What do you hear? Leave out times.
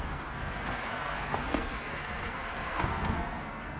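Vehicles passing on a city street: a steady low rumble that swells and falls, with a couple of short sharp sounds.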